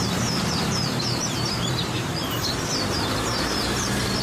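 Caged white-eye singing a fast, unbroken run of short high twittering notes, over a low hum and background noise. The bird is in the over-excited state that keepers call 'too much fire'.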